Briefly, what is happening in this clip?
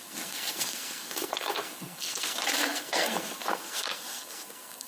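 Thin Bible pages being leafed through by hand.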